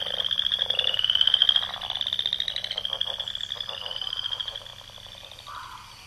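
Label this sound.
frog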